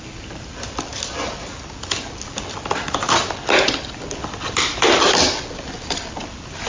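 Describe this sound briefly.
Scissors snipping at the seal of a cardboard box, with cardboard crinkling, scraping and tearing as the box lid is worked open.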